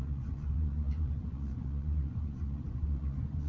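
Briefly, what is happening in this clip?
Steady low rumble throughout.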